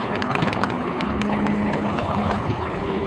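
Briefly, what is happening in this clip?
Aerial fireworks going off: a rapid, irregular run of sharp cracks and pops over a continuous rumble.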